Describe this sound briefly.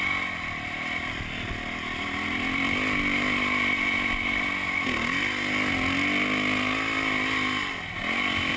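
Yamaha dirt bike engine under throttle while riding through sand, its pitch rising and falling again and again as the rider rolls on and off the gas.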